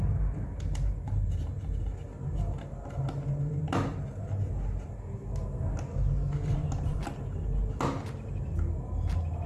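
Light plastic clicks and taps from a Logitech MX Vertical mouse's shell being handled and screwed back together with a small screwdriver, with two sharp, loud clicks about four seconds in and again about eight seconds in.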